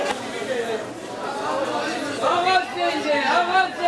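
Chatter of several people talking at once, with a nearer voice coming through more clearly in the second half.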